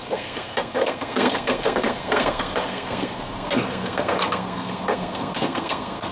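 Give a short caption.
Handling noises of an upright vacuum cleaner being unplugged and its power cord wound onto the handle: scattered clicks, knocks and rustles.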